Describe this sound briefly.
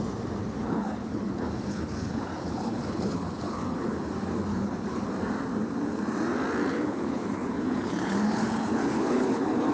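A pack of BriSCA F1 stock cars' V8 engines racing round the oval, many engines running together at full throttle. Their pitch keeps rising and falling as cars pass and accelerate out of the bends.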